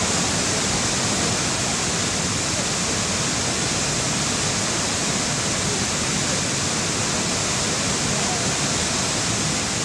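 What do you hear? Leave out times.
Large waterfall.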